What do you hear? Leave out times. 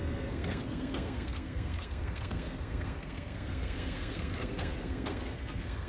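Narrow-gauge (760 mm) steam train running steadily, heard from a carriage behind the locomotive: continuous low rumbling running noise with irregular sharp clicks and clatter from the wheels on the rails.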